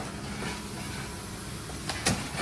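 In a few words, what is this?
excavator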